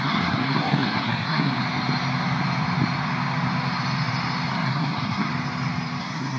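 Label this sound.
tractor engine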